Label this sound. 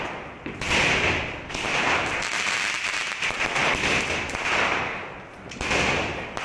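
firework cake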